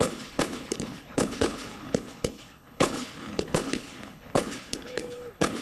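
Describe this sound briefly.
Fireworks display.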